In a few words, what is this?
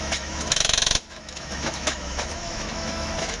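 track machinery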